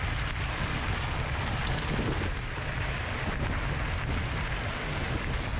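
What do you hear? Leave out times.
Wind buffeting an action camera's microphone during a mountain-bike ride: a steady, loud rumble and rush with many small knocks and rattles scattered through it.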